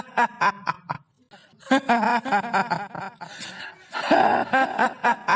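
Kuntilanak ghost laugh: a woman's high-pitched, rapid "hihihi" cackle in three long runs of quick pulses with short breaks between them.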